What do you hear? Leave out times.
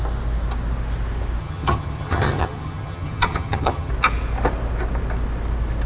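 Scattered light clicks and taps of a screwdriver and plastic parts as the screws on a Concept2 rowing machine's flywheel housing are tightened, over a steady low hum.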